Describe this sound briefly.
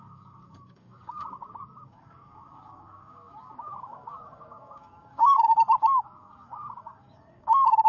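Zebra dove (perkutut) singing.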